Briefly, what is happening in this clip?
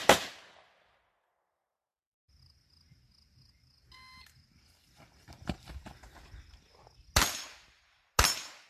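Rapid strings of gunshots, fired in bursts of two to five with pauses between them. Steel targets ring with a high, steady tone after some hits.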